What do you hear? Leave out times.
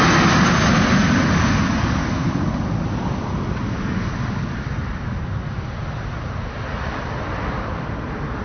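Airbus A320 jetliner with IAE V2500 turbofans at takeoff power, rolling past and climbing away.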